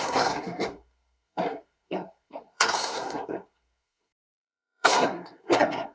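A spoon stirring and scraping thick rava upma around a cooking pan, in about six separate strokes with short pauses between.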